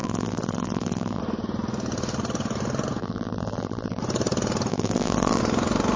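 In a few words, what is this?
motorcycle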